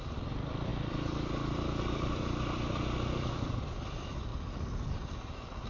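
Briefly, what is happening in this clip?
Dirt bike engine running as the bike is ridden.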